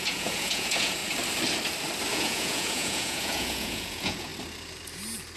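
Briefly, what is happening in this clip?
Toyota Dyna dump truck's diesel engine idling.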